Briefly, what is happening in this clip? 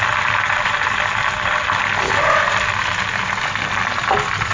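Hot oil sizzling and crackling steadily around battered, stuffed green chillies deep-frying in a wok, easing off slightly over time.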